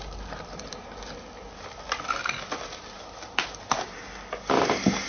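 Pliers and wire working in granular bonsai soil in a small terracotta pot: a few scattered clicks and scrapes, then a longer gritty rustle near the end.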